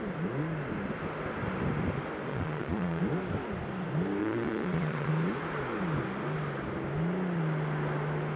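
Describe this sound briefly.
Jet ski engine running at speed.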